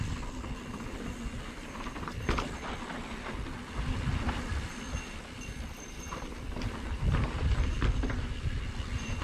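Mountain bike rolling along a dirt singletrack, tyres on packed dirt and the bike rattling and clicking over bumps, with wind rumbling on the handlebar-mounted camera.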